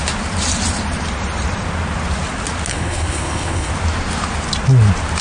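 Hands picking wood sorrel leaves from the forest floor: quiet rustles and a few sharp ticks, over a low steady rumble.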